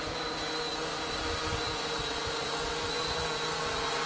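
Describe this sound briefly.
Multirotor drone's electric motors and propellers humming steadily with a high, even whine as it hovers, holding its position.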